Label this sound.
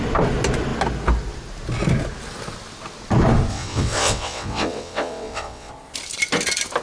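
electric car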